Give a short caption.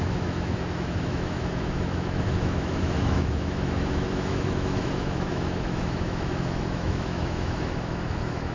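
Honda Pop 110i's small single-cylinder four-stroke engine running steadily while riding, with wind and road noise.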